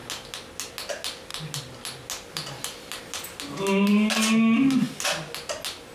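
Sharp clicks repeating about four times a second, with short low hums between them. About three seconds in, a person's voice rises into a drawn-out, wavering cry that lasts just over a second.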